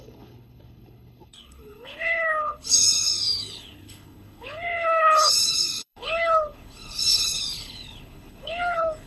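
Young kittens mewing loudly in turn: about six high-pitched meows, each rising then falling in pitch, starting about one and a half seconds in.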